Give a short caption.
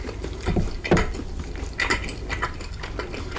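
White chocolate egg being bitten and chewed close to the microphone: irregular sharp snaps of the chocolate shell breaking, with chewing and mouth sounds between.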